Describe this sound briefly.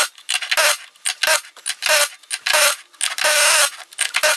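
Air chisel fired in short bursts through a deep socket to drive the wheel studs out of a 1997 F350 rear wheel hub.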